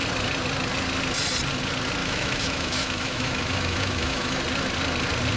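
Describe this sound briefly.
Volkswagen Beetle 1.8-litre turbo four-cylinder engine idling under an open hood, with repeated short hisses of aerosol carburetor cleaner sprayed over the vacuum fittings. This is a vacuum-leak test: the engine has a leak that gives it a rough idle, and the idle speed rising when the spray hits the leak marks the spot.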